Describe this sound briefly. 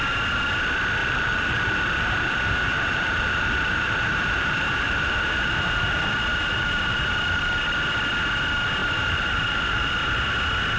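Small RC helicopter's motor and rotor running with a steady, high whine and a rushing hiss. It is heard very loud and close, from a camera mounted on the helicopter itself.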